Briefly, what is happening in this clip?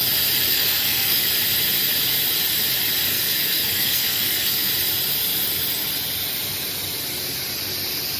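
Plastic pipe extrusion line running: a steady machine hum with a strong high hiss from its motors, blowers and pumps.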